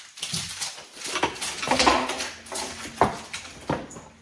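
Handling noise from a plastic cabinet-hardware jig: scattered knocks, clicks and rustles as it is moved and set against a wooden drawer front, with the sharpest knock about three seconds in.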